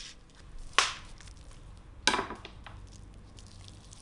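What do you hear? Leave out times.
Kitchen prep: irregular sharp clicks and knocks of garlic cloves, scissors and a knife being handled on a wooden cutting board, with scissors snipping rosemary sprigs.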